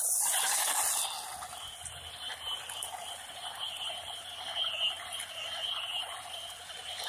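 Electric RC truck taking off hard on gritty blacktop: a loud rush of tyre and motor noise lasting about a second, then the truck running on more quietly with a steady high hum that rises and falls.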